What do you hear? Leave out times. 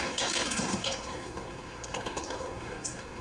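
Steel pots and kitchen utensils clinking, knocking and scraping on a stovetop: a run of light metal taps.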